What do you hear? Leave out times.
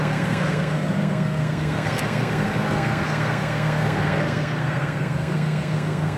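A steady low machine hum, with faint intermittent creaks from the dry, unlubricated screw threads of a taper-lock bushing as the screws are torqued down with a torque wrench.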